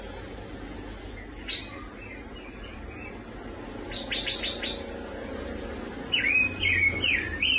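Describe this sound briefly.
A pancawarna lovebird chirping in short scattered calls.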